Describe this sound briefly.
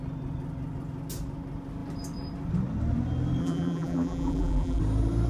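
Interior of an Alexander Dennis Enviro200 single-deck bus on the move: the engine and transmission drone rises in pitch as the bus accelerates, falls away as it slows.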